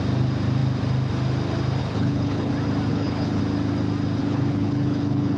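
Tow boat's engine running steadily at speed, with rushing wake water and wind noise; its pitch rises slightly about one and a half seconds in.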